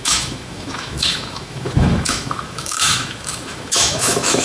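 Close-up eating sounds: biting and sucking at a crab leg shell and chewing, with several short sharp cracks or clicks about a second apart.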